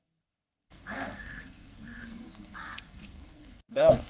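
A bird calling outdoors, three or four short calls, starting about a second in after a near-silent opening.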